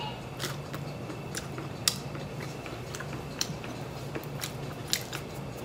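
A person chewing pizza: faint, irregular mouth clicks and crunches of eating, over a low steady hum.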